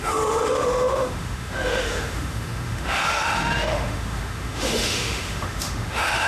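A man breathing deeply and audibly, slow breaths in and out in time with cat-cow spine stretches, about six breaths evenly spaced.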